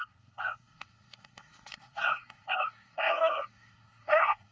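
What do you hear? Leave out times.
Beagle baying while trailing a rabbit.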